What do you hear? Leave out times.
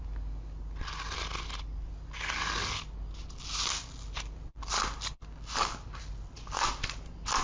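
Slime mixed with purple foam beads being squeezed and kneaded by hand, crunching and crackling with each press.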